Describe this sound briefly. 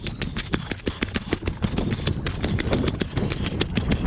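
Running footsteps crunching on a dirt trail and granite slab, quick irregular footfalls, with wind rumbling on the body-worn camera's microphone.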